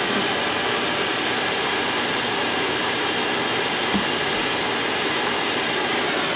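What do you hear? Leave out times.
Oxyacetylene torch burning with a steady hiss.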